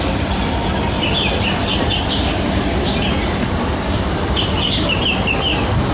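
Small birds chirping in a few short runs of quick, high notes over a steady low background rumble.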